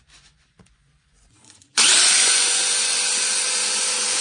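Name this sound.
belt sander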